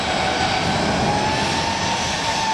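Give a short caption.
Boeing 737-900's CFM56-7B turbofan engines at taxi power.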